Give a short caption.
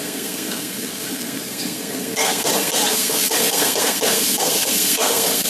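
Sliced green chilies sizzling in a wok while a metal spatula stirs them, scraping and clinking against the pan in bursts. Later the sizzle softens and there are a few separate knocks of the spatula on the wok.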